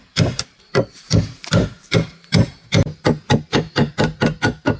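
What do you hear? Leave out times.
Machete chopping along the edge of a wooden plank.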